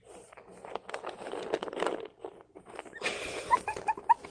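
A cat crunching dry treats with its head in a metal treat jar: a faint run of quick small crunches and clicks, with a few tiny squeaky sounds near the end.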